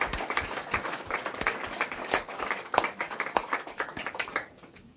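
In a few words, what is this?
applause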